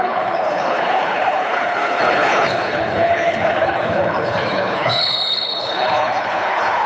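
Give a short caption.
Live game sound of a basketball game in a sports hall: a ball bouncing on the hardwood and players' and spectators' voices, echoing in the large hall.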